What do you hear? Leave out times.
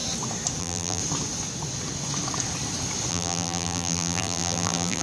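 Hot oil in a steel karahi sizzling steadily, with scattered small crackles, while battered potato slices deep-fry.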